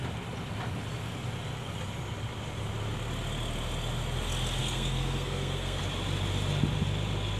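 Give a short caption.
Truck engine running and tyre/road noise, heard from inside the cab while driving. The engine note shifts a few times.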